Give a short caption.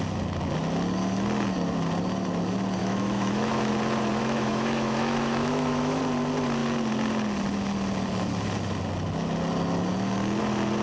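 Dirt late model race car's V8 engine, heard from inside the cockpit at racing speed.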